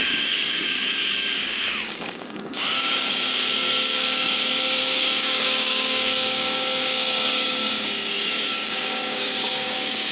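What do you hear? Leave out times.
Handheld electric air pump running steadily with a high whine, blowing air into the chambers of an inflatable chair.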